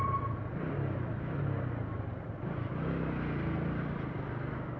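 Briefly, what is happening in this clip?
Motorcycle engine running at low speed in city traffic, with wind and traffic noise around it.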